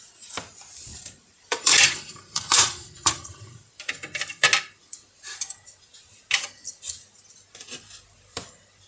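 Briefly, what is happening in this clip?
Hard plastic case parts of a Panasonic KX-T4311 answering machine being handled: scattered clicks and knocks of plastic.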